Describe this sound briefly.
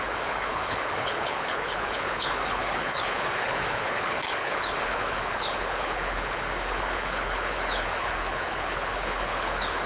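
Outdoor ambience: a steady rushing hiss.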